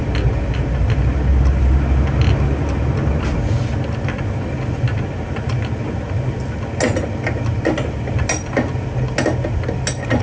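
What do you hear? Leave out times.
A spark plug spanner clinking and clicking against metal as a spark plug is threaded into the Bajaj Pulsar RS200's cylinder head and snugged down.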